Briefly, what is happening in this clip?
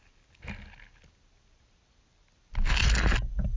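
Handling noise on a small onboard camera as it is picked up out of a bush: a couple of faint rustles.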